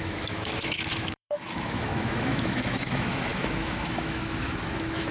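Keys jingling in hand while walking, light metallic clinks over steady outdoor background noise, with a brief dropout about a second in.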